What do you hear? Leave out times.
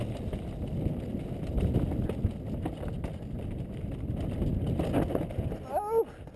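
Wind rushing over a helmet-mounted camera's microphone and mountain-bike tyres rumbling and chattering over a rough dirt downhill trail at speed.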